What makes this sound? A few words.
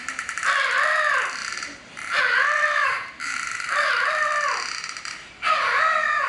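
human voice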